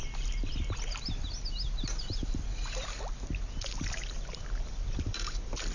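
Kayak paddle stroking and splashing in the water beside a plastic sit-on-top kayak, with frequent low knocks and several sharper splashes in the second half.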